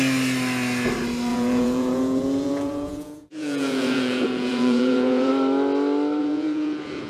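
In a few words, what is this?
sports car engine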